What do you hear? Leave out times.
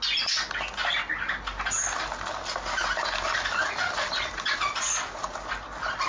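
A box of young birds giving rapid, high-pitched begging calls as they are hand-fed, with wings fluttering and rustling in the wood shavings.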